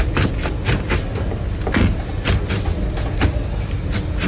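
Soft brush sweeping dust off a laptop's plastic top-case frame in quick, repeated rustling strokes, with one sharper knock about two seconds in.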